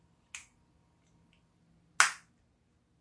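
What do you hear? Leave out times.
A small plastic spoon scraping and crumbling pressed eyeshadow out of its compact pan, in a run of short scratchy scrapes and clicks.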